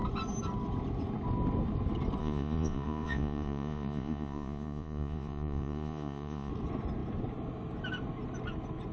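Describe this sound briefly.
Komatsu D41P crawler bulldozer's diesel engine running under load.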